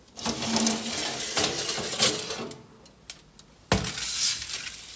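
Aluminium foil crinkling and metal stove parts clinking lightly as they are handled, in two spells, the second starting with a sharp knock about four seconds in.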